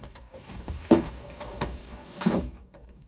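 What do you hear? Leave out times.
Small metallic clicks and knocks of hands and tools working on a combi boiler's pressure relief valve as it is refitted into its brass body.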